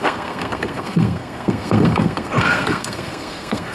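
Pelican Catch 120 plastic fishing kayak being pushed up onto an SUV's roof rack: a few scattered knocks, clicks and scrapes of the hull against the rack.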